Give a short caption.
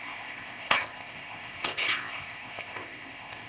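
Besan pakoris deep-frying in hot oil, a steady sizzle, while a metal slotted spoon stirs them and clinks against the kadhai a few times.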